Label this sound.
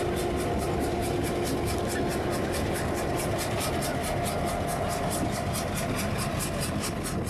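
diesel locomotive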